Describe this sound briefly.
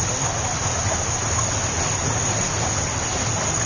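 Steady, high-pitched chorus of insects in summer grass and trees.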